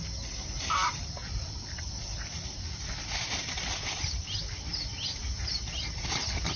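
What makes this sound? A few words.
machete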